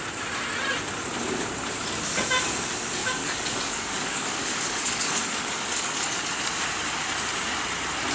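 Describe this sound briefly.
Truck engines running and vehicles passing at close range.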